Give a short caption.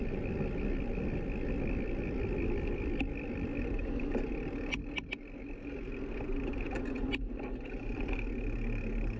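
Steady road and vehicle noise with a deep rumble.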